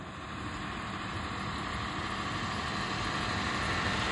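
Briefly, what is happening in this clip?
John Deere tractor engine running while pulling a Kuhn round baler at work baling flax straw.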